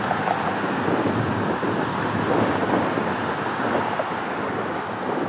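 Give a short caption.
Wind rushing over the microphone, mixed with the distant roar of a twin-engine jet airliner on final approach.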